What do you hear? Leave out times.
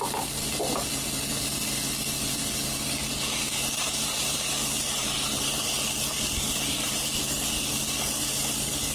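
Onions and vegetables sizzling in a dry saucepan with no oil, stirred now and then.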